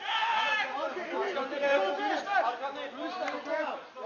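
Men's voices shouting and calling across a football pitch, several overlapping, the words not made out.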